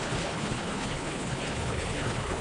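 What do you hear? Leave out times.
Steady city street ambience: road traffic running as a continuous hiss.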